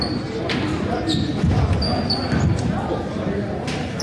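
A basketball bouncing on a hardwood gym floor: a few separate thuds, the loudest about one and a half seconds in, with short high squeaks from sneakers on the court and voices around the hall.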